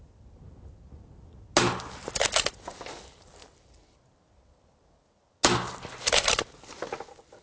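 Two suppressed rifle shots from a Sig Cross bolt-action rifle chambered in .277 Sig Fury, about four seconds apart. Each shot is followed within a second by a quick series of short clacks as the bolt is worked for the next round.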